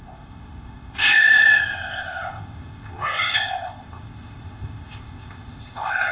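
Bengal kitten meowing three times. The first, about a second in, is long and the loudest, falling in pitch. A shorter one follows about a second later, and a third begins near the end.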